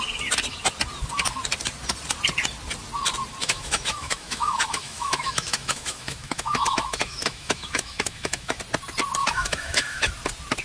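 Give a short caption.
Rapid, irregular tapping clicks throughout.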